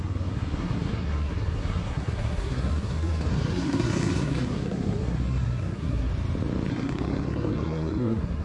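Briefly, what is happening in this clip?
Motorbike running while being ridden along a street.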